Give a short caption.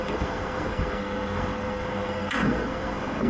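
A few separate light clicks and knocks of hands handling the workpiece and chuck of a stopped metal lathe, over a faint steady hum.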